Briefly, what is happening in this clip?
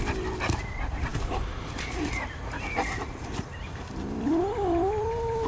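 Kitten vocalising defensively at a dog.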